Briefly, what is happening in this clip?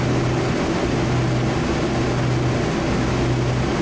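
Interior running noise of an automated airport shuttle tram travelling through a tunnel.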